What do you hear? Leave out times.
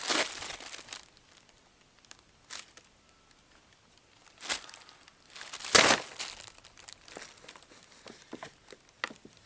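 Tissue paper crinkling and rustling in irregular bursts as two cats scrabble and pounce in it.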